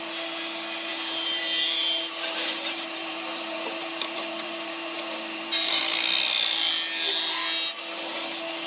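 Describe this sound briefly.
Sliding table saw running with a steady motor hum, its circular blade cutting through wooden boards several times.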